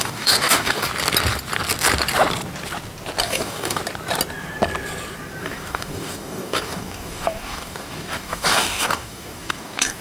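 Metal tent stakes clinking and a nylon stake bag rustling as the gear is rummaged through by hand, with a run of sharp metal clinks at the start and a few more near the end.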